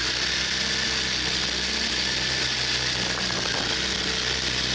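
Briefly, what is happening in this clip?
Kawasaki ZX-10R inline-four engine running low and steady as the bike rolls along at low speed.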